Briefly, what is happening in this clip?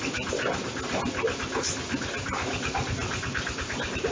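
Corn sheller for unhusked corn running under load, threshing cobs fed in with their husks. It makes a steady mechanical din with a dense, irregular rattle of kernels and cobs.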